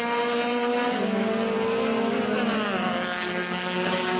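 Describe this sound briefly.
Racing touring-car engines at high revs, the pitch climbing steadily through each gear and dropping sharply at each upshift, several times over.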